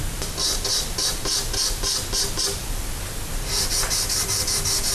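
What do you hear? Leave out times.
Charcoal scratching across medium-surface drawing paper in rapid hatching strokes.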